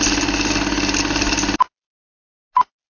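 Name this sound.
film projector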